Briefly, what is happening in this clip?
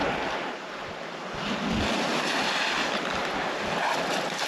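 Wind gusting across the microphone, rising and falling.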